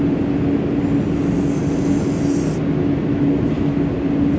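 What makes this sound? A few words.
machinery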